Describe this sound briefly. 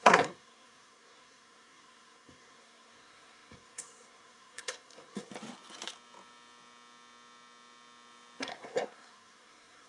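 A steady electrical hum, with scattered sharp clicks and knocks of wires and small parts being handled on a workbench; three of the knocks are much louder than the rest.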